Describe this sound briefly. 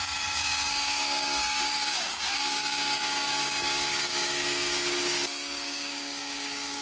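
Handheld electric fabric cutter trimming excess carbon-fibre cloth.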